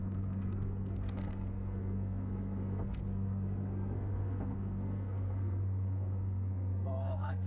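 Car driving at highway speed, heard from inside the cabin: a steady engine drone with a low, even hum under road and tyre noise.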